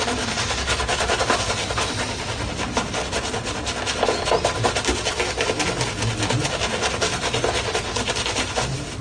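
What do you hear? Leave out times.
Shaving brush face-lathering: the bristles are worked briskly over a soaped face, giving a soft, continuous rapid scratching and rubbing through the lather.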